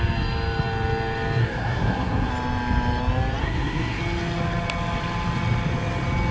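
Radio-controlled model boat motor running on the water, a whine whose pitch steps down about one and a half seconds in and glides back up around three and a half seconds in.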